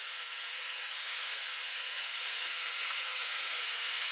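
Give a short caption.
Angle grinder at 11,000 rpm driving a Dry Magic blind-hole drill bit into hard tile.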